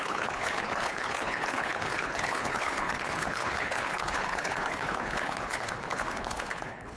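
Members of parliament applauding, many hands clapping together, which dies away about six and a half seconds in.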